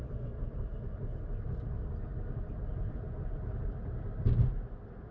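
Low, steady road and engine rumble heard from inside a moving car's cabin. A single thump a little under four and a half seconds in is the loudest sound, and the rumble is somewhat quieter after it.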